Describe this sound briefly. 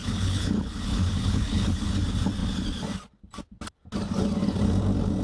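DeWalt cordless drill running with its attachment against a rusty axe head, scrubbing off rust and scale.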